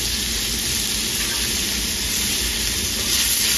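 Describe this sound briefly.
Pike strips sizzling in butter on a hot flat-top griddle, a steady frying hiss.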